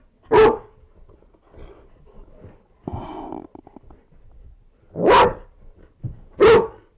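Dog giving three loud single barks in play, one about half a second in and two close together near the end, inciting another dog to play.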